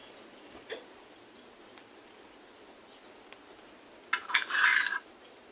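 Mostly near silence, with a faint tick about half a second in and a short rustle of fabric about four and a half seconds in as the cloth is handled and pinned.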